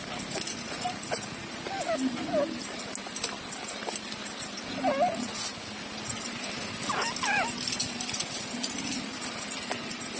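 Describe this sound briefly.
Week-old puppies nursing, giving faint, brief squeaks and whimpers now and then.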